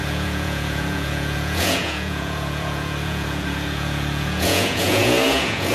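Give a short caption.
Eskimo P1 Rocket propane ice auger's 40cc engine idling steadily, freshly started after sitting unused for a year.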